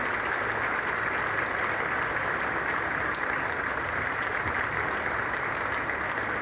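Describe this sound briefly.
Audience applauding: a steady, sustained round of clapping from a large crowd in a hall.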